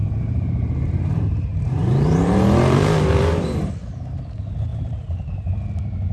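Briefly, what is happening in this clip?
Rock bouncer buggy's engine revving hard in repeated bursts as it climbs a steep dirt and rock hill, dropping back between each one.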